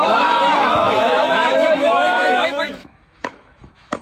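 Several men's voices raised together, overlapping, for about three seconds until they cut off abruptly. Two short, sharp knocks follow near the end, a cricket bat striking the ball.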